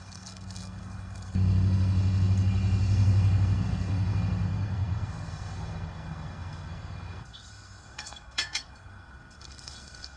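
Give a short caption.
Bratwurst patty frying in a hot cast iron pan over a small wood-fired stove.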